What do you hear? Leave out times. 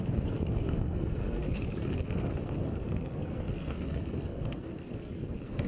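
Mountain bike descending a dirt trail at speed: steady wind buffeting on the microphone over the rumble of knobby tyres on packed dirt, with scattered clicks and rattles from the bike over bumps.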